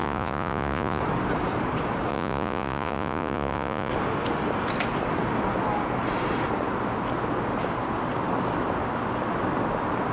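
Steady city road-traffic noise, with a brief hiss about six and a half seconds in and scattered light clicks.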